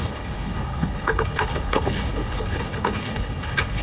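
Plastic oil filler cap being set on and twisted shut on a Lincoln MKZ engine's fill neck. It gives a quick run of sharp plastic clicks about a second in, then two single clicks near three and four seconds.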